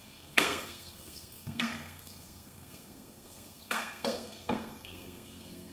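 Water pouring from a plastic watering can onto garden soil, with about five short, sharp knocks and splashes scattered through it.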